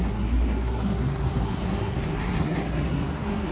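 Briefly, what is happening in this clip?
Street traffic: cars driving past on a wet road, with a steady low hum underneath.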